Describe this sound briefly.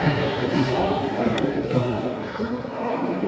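Sounds of a youth basketball game in a gymnasium: a basketball bouncing on the hardwood court and indistinct shouts from players and spectators, echoing in the large hall.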